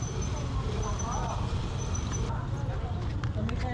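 Busy street ambience: a steady low rumble with faint voices of passers-by, and a few sharp clicks near the end.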